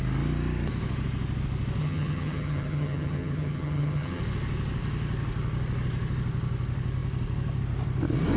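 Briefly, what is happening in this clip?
Husqvarna Norden 901's parallel-twin engine running as the bike is ridden along.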